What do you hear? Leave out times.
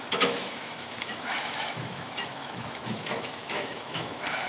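Meat sizzling on a charcoal grill.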